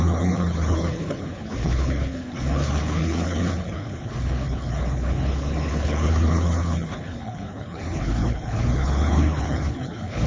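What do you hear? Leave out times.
Bulldozer's diesel engine running hard under load.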